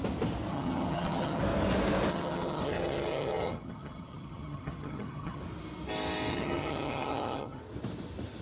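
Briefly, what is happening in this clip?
A BNSF diesel freight locomotive's multi-note horn sounds a series of blasts as the train approaches and passes. The first and last blasts are longest, with shorter ones between. Under the horn.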